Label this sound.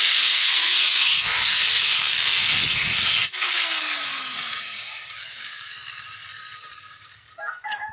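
angle grinder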